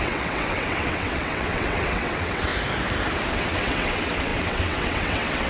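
Waterfall plunging into a rocky pool: a steady, even rush of falling water.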